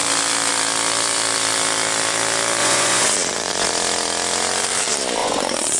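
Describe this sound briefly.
Two-stroke gas string trimmer running at high throttle while its line edges grass along a sidewalk.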